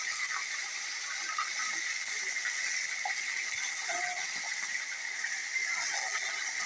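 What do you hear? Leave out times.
Whole fresh tilapia deep-frying in hot oil in a wok: a steady sizzle with constant small crackles and pops of spattering oil.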